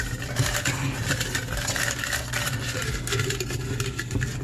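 Folded paper slips rustling and crackling with many small clicks as a hand rummages through them inside a container to draw one out, over a steady low hum.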